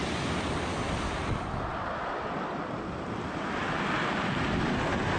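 Sea waves breaking and washing up a pebble beach, the surf swelling louder in the second half as a bigger wave breaks.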